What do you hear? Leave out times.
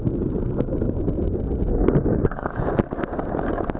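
Muffled, rumbling water noise heard through a submerged camera, with a few sharp knocks.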